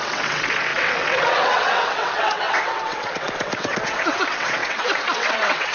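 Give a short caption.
Audience applause in a comedy club, mixed with crowd voices.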